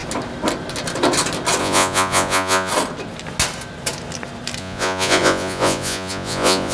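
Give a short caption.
Metal clicks and ticks from a nut driver turning out the screws that hold a dryer's front bulkhead, with screws and tool tapping against the sheet-metal cabinet. The clicks come in irregular clusters with short pauses between them.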